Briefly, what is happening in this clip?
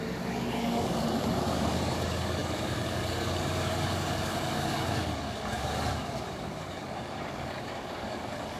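The diesel engine of a Grove GMK4070-1 all-terrain mobile crane running as the crane drives past.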